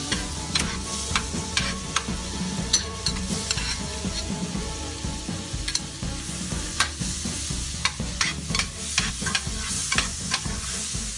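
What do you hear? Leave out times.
Sliced onion frying in foaming melted butter in a stainless steel pan, sizzling steadily, while a spatula stirs and clicks and scrapes against the pan many times.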